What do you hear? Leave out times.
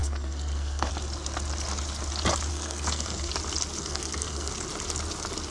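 Masala-coated fish pieces deep-frying in hot oil in an iron karahi, a steady sizzle with scattered pops and crackles.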